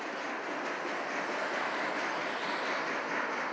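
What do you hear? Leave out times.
Enclosed autorack freight cars rolling past at a grade crossing.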